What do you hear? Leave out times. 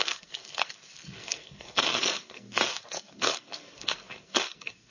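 Person biting into and chewing crispy-crusted pork belly: a dense run of sharp crunches.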